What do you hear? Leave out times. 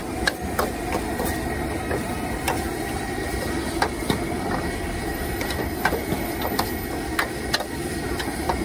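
Stir-frying in a wok over a gas burner.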